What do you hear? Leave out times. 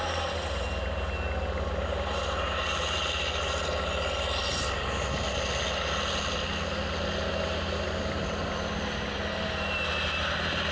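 Caterpillar Challenger MT865C tracked tractor's six-cylinder diesel running steadily under load while pulling a reversible plough.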